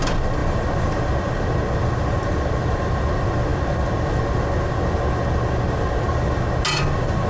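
Steady mechanical hum with a hiss, and a short clatter about six and a half seconds in.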